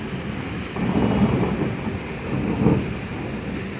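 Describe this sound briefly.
Steady hiss of rain.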